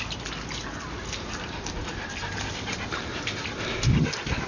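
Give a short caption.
A husky's paws stepping through wet leaf litter and shallow water on the vinyl floor of an empty above-ground pool: scattered small wet clicks and splashes.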